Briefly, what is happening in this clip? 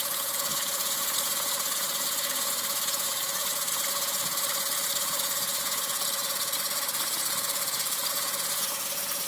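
Yamabisi F15 four-stroke outboard engine, cowling off, idling steadily on a test stand with its lower unit in a water barrel.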